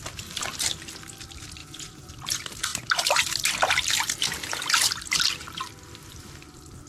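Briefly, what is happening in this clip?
Water sloshing and splashing in a slushy ice-fishing hole as a burbot is slid back down it.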